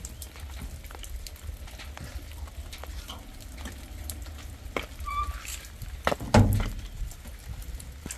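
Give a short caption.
Rain dripping and pattering in small scattered clicks over a steady low rumble.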